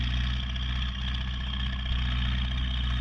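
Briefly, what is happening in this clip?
MTZ tractor's diesel engine running steadily under load while pulling a deep plough through the soil, growing gradually louder as the tractor comes closer.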